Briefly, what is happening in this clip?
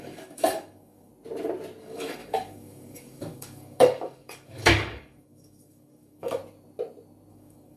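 A spoon stirring a thick caramel cream mixture in a plastic jug, knocking and scraping against its sides in irregular strokes, about eight in all. Under it the small ice-cream maker's motor hums steadily, turning the paddle in the frozen bowl.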